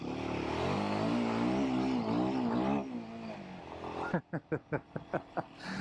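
Royal Enfield Himalayan 452's single-cylinder engine under hard acceleration: the note climbs and wavers for about three seconds, loud enough that the rider jokes it will rile the locals, then eases off. A man laughs near the end.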